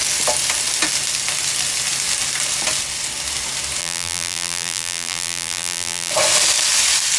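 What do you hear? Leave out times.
Diced onion, red bell pepper and tomato sizzling in hot olive oil in a frying pan while being stirred with a wooden spatula.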